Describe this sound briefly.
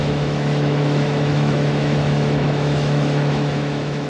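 Outboard motor running steadily at trolling speed, a constant low engine note with water rushing past the hull.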